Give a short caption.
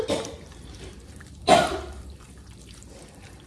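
Silicone spatula stirring and scraping a thick pasta, chicken and broccoli mixture in a ceramic baking dish, giving soft wet squishes and light scrapes.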